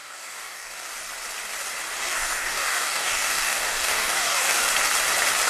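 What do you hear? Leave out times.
Concert audience applauding, fading in and growing steadily louder.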